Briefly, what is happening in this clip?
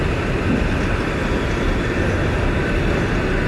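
Passenger coaches of an arriving train rolling past close by: a steady rumble of wheels on rails.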